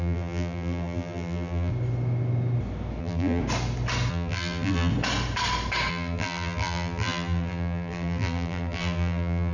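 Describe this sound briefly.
A large knife cutting through a giant bluefin tuna on a wooden board, heard as sharp knocks, taps and scrapes against bone and board.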